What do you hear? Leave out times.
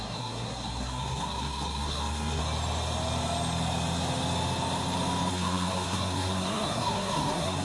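Cummins M11E diesel engine of a 1996 Nova RTS transit bus pulling away under load through its Allison automatic transmission, with a whine that climbs with speed.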